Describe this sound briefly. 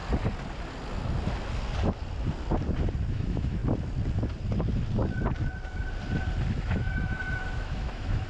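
Mountain bike descending a rough dirt trail: wind rushing over the bike-mounted camera's microphone, with tyre rumble and many knocks and rattles from the bike over roots and bumps.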